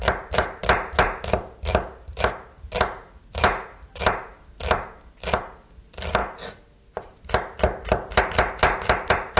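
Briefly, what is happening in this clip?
Kitchen knife slicing onions on a wooden cutting board.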